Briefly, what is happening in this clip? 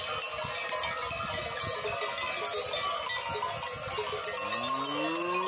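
Many cowbells clanking and jingling without pause as a herd of cattle moves and grazes, with cows mooing now and then.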